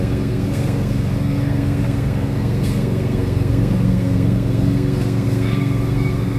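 Steady low hum of an engine or motor running at a constant speed. Near the end a faint, thin, high steady tone joins it for about two seconds.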